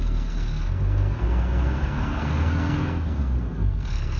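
Land Rover Defender 110 driving, with its engine and road noise heard from inside the cab. The noise builds and then eases off about three seconds in.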